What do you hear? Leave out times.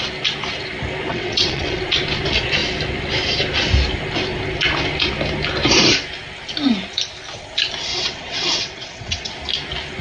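A person chewing pani puri with her mouth closed: scattered soft crunches and wet mouth clicks.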